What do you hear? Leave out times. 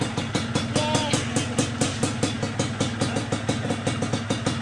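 Yamaha DT125 two-stroke single-cylinder engine idling steadily with a fast, even pulse, test-run on its newly fitted replacement carburetor.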